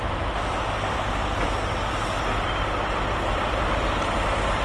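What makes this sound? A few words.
diesel train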